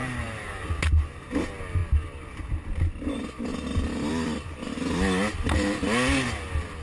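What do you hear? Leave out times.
2005 Yamaha YZ125's 125 cc single-cylinder two-stroke engine, heard on board while riding a trail, revving up and down again and again as the throttle is worked. Sharp knocks break in at times.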